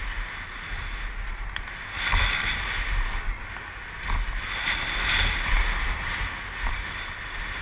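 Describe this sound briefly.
Wind buffeting a helmet-mounted camera's microphone as a mountain bike rolls fast over a dirt jump trail, with tyre and rattle noise from the bike. Occasional sharp knocks come from bumps and landings.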